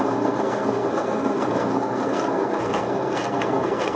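Benchtop drill press running steadily, a number 27 bit drilling the hole for tapping an 8-32 thread through the egg beater's bottom plate.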